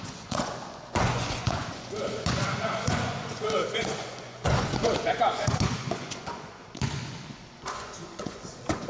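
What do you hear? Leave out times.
Basketball bouncing repeatedly on a hardwood-style gym floor during dribbling drills: sharp bounces at an uneven pace, some in quick runs, others spaced out.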